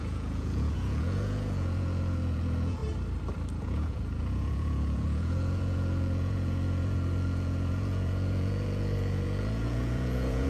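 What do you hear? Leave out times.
Benelli 300 motorcycle's parallel-twin engine under way.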